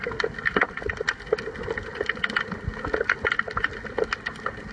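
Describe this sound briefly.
Underwater sound picked up by a camera in shallow sea water: dense, irregular crackling and sharp clicks.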